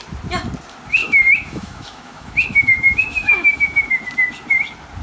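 A person whistling two thin, high whistles: a short one, then a longer one that slowly falls in pitch.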